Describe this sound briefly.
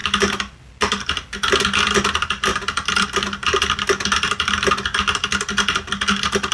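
Fast continuous typing on an Ajazz mechanical keyboard with Gateron Brown switches: a rapid, even clatter of keystrokes, broken by a few short pauses.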